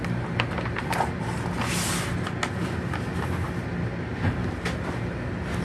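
A glossy magazine page being turned by hand: a brief paper swish about one and a half seconds in and a few light clicks of fingers on the paper. A steady low mechanical hum runs underneath.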